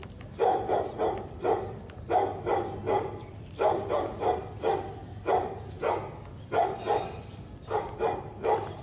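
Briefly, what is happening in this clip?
A dog barking over and over, in quick runs of barks with short pauses between them.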